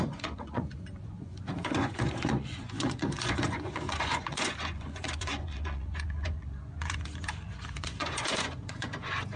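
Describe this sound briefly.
Clicks, clinks and knocks of a car door lock actuator and latch assembly being handled and worked into a door's sheet-metal shell, plastic and metal parts rattling against the panel, over a steady low hum.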